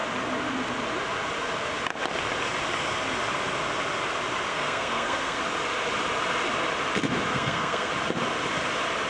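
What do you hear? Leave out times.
Fireworks display.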